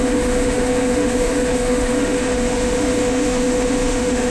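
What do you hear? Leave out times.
5XZC mung bean cleaning machine running.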